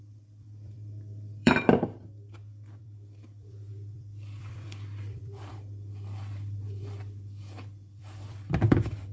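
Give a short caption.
A hand working soft, sticky cake dough into flour in a wooden bowl.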